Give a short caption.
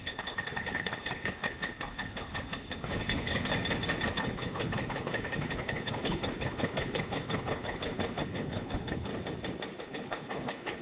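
Hydraulic breaker on a CAT excavator's boom hammering its chisel into a reinforced-concrete bridge deck: a rapid, ringing train of blows over the excavator's running engine.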